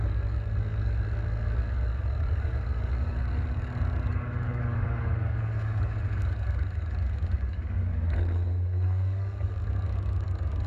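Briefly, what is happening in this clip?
Onboard sound of a Praga Baby 60 racing kart's small engine running hard, its pitch rising and falling again and again with the throttle, over the hiss of tyres throwing up spray on a wet track.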